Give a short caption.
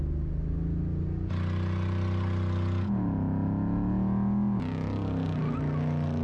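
Muscle car engines held at high revs during burnouts, in a string of short clips that cut abruptly from one to the next.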